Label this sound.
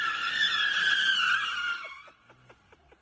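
tire squeal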